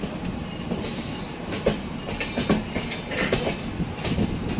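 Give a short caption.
Train wheels running over rail joints and points.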